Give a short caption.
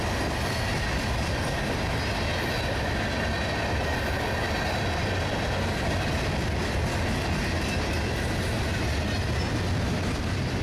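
Freight train of Herzog open-top hopper cars rolling steadily past: continuous rumble of steel wheels on the rails, with a faint high squeal from the wheels.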